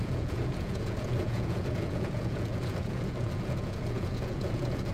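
Steady low rumble of an idling car, heard from inside the cabin, with a fainter hiss of heavy rain.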